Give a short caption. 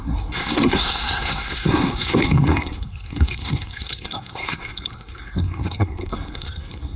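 Carp bait being made up in a bucket: liquid and small seeds poured from a plastic jar onto soaked tiger nuts.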